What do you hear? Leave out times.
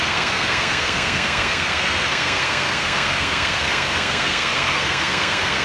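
Steady, even hiss with nothing else over it: constant background noise of the recording.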